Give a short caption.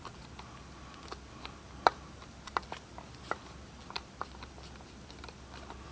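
Tools and metal carburetor parts clicking and tapping as an old two-barrel carburetor is taken apart: a string of separate sharp clicks.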